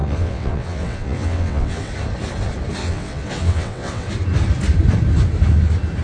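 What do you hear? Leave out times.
Train passing close by.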